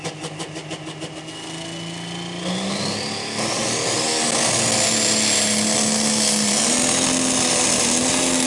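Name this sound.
tractor engine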